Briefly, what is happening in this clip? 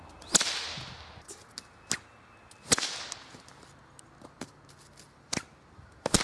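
Homemade duct tape whip with a steel-cable core being cracked.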